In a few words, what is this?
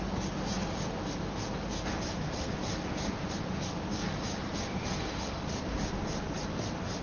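paintbrush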